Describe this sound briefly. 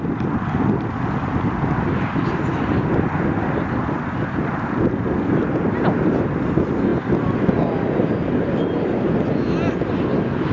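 Steady outdoor noise picked up by the camcorder microphone: indistinct voices from the field and sideline over a continuous low rumble that does not rise or fall.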